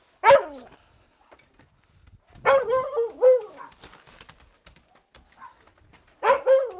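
Hunting dog barking in short, pitched barks: one about half a second in, a run of several around the three-second mark, and two more near the end.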